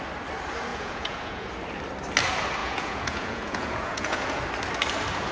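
A single sharp, ringing ping of a hard impact about two seconds in, the loudest sound, among a few lighter clicks and taps over steady background noise.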